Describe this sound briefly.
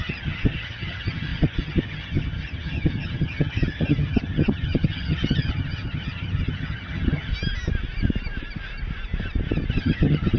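A dense chorus of many waterbirds calling together from a crowded island colony, short overlapping calls without a break, over an uneven low rumble of wind buffeting the microphone.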